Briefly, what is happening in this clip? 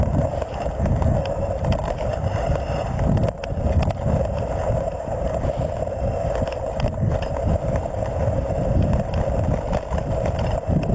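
Mountain bike rolling fast over a dirt singletrack, heard from a camera mounted on the bike: knobby tyres on hard-packed dirt, the bike rattling over bumps in many small knocks, and a gusting wind rumble on the microphone.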